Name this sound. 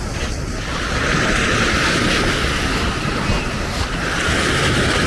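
sea waves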